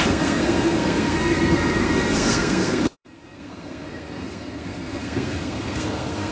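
Steady machine noise with a few faint steady tones above it. It cuts off abruptly a little over two and a half seconds in, and a quieter steady noise then slowly grows louder.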